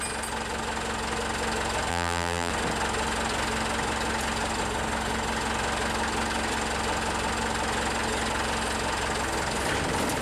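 Forklift engine idling steadily, with a slight change in its note about nine seconds in.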